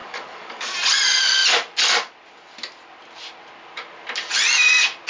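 Cordless DeWalt drill driving deck screws through a pine seat slat into the chair frame: the motor whines in two short runs, about a second in and again near the end, each under a second long, with a few light knocks between.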